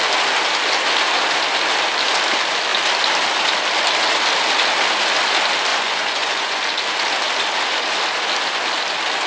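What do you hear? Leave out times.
Heavy rain falling steadily, an even dense hiss of drops on the roof and paved yard.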